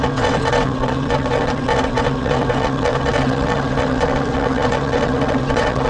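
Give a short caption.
Bench drill press running steadily.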